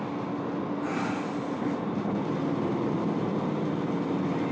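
Steady rumble and hum of a Fukuoka City Subway 1000N series car, heard from inside the cabin, with a brief hiss about a second in.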